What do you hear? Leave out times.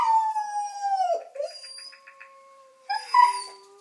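A German Shepherd–Collie mix dog howls along with recorded wolf howls.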